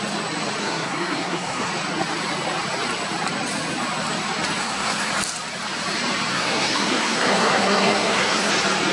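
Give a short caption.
Continuous outdoor background noise: a steady hiss with a low hum running under it, indistinct voices in it, and a few faint clicks.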